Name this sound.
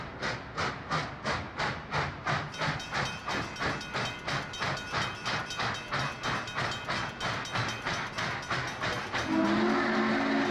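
steam locomotive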